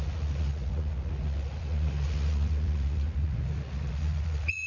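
Low, steady rumble of wind buffeting the microphone over a boat's motor while under way, with a wash of water. Near the end the rumble cuts off abruptly and a short high-pitched beep sounds.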